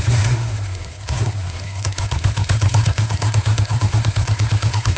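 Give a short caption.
Ford 1.6-litre engine running steadily at idle on a Holley Sniper EFI 1100 throttle-body fuel injection, with an even pulsing exhaust beat.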